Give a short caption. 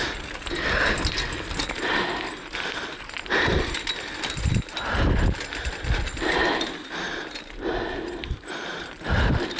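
A runner going fast behind a pulling sled dog.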